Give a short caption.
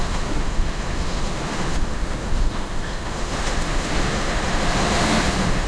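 A car passing.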